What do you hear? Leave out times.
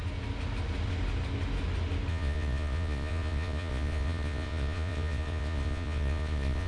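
EU07 electric locomotive running along the track, a steady low rumble heard from inside the cab.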